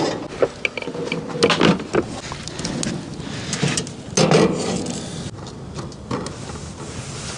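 Clatter of cooking: a frying pan of chopped onions handled on a wood stove's cooktop and stirred with a wooden spatula. A few sharp knocks and clicks come at the start and again about two seconds in, the loudest, with a rougher clatter after four seconds.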